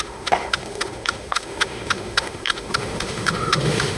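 A steady run of sharp clicks or knocks, about three a second.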